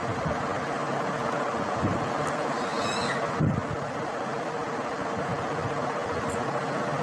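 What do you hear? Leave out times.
A steady hum with one constant tone, as from an electric fan running.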